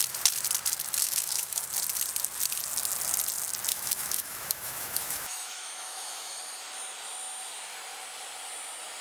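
A water stream from a hose hisses and spatters onto a rug. About five and a half seconds in it cuts suddenly to an upright carpet cleaner's motor running with a steady whine.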